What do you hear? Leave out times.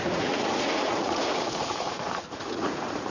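Snowboard riding fast through fresh powder.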